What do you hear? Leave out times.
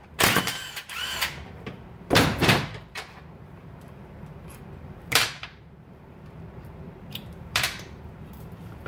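DeWalt cordless impact wrench backing out 3/8-inch fine-thread bolts from a Velvet Drive marine transmission's adapter plate, in about ten short bursts, some spinning up with a rising whine.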